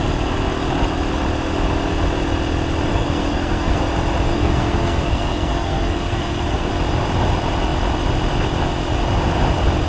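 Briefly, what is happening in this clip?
Enduro motorcycle engine running at a steady cruising pace, its note holding level, mixed with constant wind noise on the microphone.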